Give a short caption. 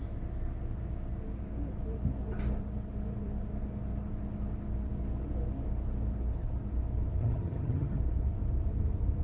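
Inside an MTR M-Train car running in the tunnel.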